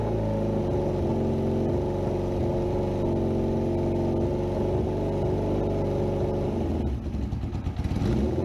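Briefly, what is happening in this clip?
Suzuki GS550 air-cooled inline-four engine running with the revs rising and falling.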